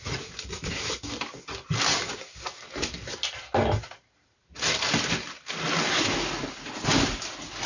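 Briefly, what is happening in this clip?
Cardboard box being opened by hand: a knife slitting the packing tape, irregular knocks and scrapes of the cardboard flaps.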